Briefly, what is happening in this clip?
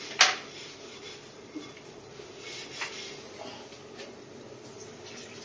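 Metal spatula clinking and scraping against an iron kadai while stirring a simmering pea curry: a dozen or so sharp, irregular clinks over a low steady hiss.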